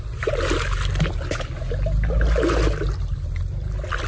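Footsteps wading through shallow, muddy river water, with irregular splashing and sloshing.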